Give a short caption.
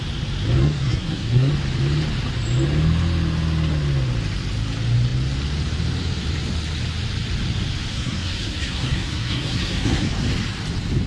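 Street traffic on a wet road: cars driving past with tyre hiss and engine rumble.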